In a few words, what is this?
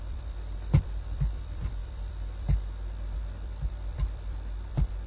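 computer mouse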